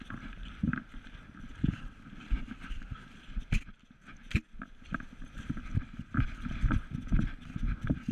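Knocking and rubbing from a GoPro camera jostling on an Irish wolfhound's collar as the dog moves along a gravel path: irregular low thumps, with two sharp knocks about four seconds in.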